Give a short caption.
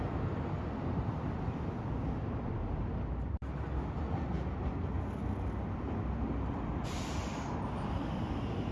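A streetcar running on the tracks below amid steady city road traffic, a continuous rush of tyres and motors.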